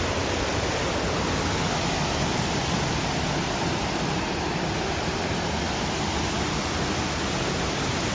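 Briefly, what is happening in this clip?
Loud, steady rushing of a waterfall, an unbroken wash of water noise with no change in level.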